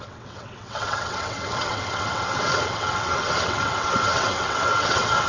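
Model Southern Railway Q1 locomotive's electric motor and gearing running on a rolling road, starting about a second in and then holding a steady whine with the wheels turning on the rollers. It is a test run after the wheels were cleaned and new tender pickups fitted to cure poor running.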